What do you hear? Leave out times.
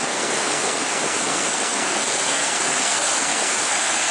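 Ocean surf: waves breaking and whitewater washing in as a steady rush.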